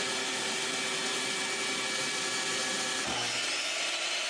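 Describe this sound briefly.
A shop vacuum runs steadily for dust collection.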